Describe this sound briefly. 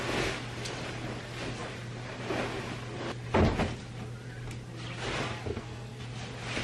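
Duvet cover and down comforter rustling and swishing as they are shaken and flung out over a bed, in several sweeps.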